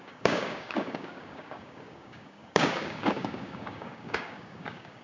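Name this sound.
fireworks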